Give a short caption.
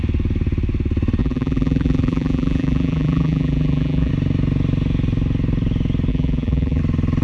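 Beta 500 dual-sport motorcycle's single-cylinder four-stroke engine through an FMF 4.1 muffler, running under load as it is ridden, with the revs rising and dropping several times.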